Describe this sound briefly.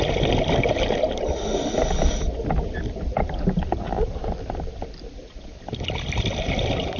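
Scuba diver breathing through a regulator, heard faintly underwater.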